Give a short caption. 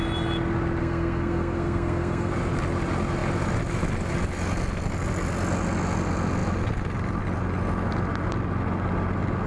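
A car's engine and tyre noise while driving in highway traffic, heard from inside the cabin. It is steady.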